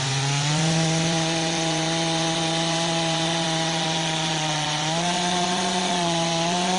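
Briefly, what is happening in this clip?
Farmertec Holzfforma G660 two-stroke chainsaw with a 36-inch bar running at full throttle as it cuts through a big log of dry hardwood.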